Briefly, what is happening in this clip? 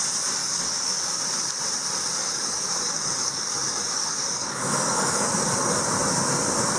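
A waterfall of about ten metres plunging into a pool: a steady, loud rushing hiss of falling water.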